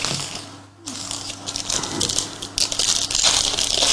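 Foil wrapper of a 2022-23 Revolution basketball hobby card pack crinkling as it is handled, then being torn open, the tearing loudest near the end.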